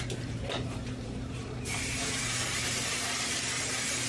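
Waterproof makeup setting spray misting onto a face: one steady hiss that starts about two seconds in and lasts about three seconds. Two light clicks come before it.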